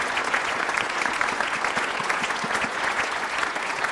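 Audience applauding steadily with many hands clapping.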